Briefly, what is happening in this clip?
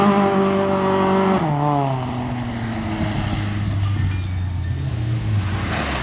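Volvo rally cars driven hard on a gravel stage, engines revving up and down through the gears.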